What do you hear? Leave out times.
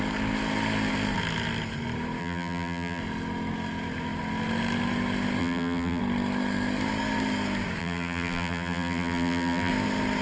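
Can-Am Renegade 800 XXC ATV's V-twin engine running under throttle.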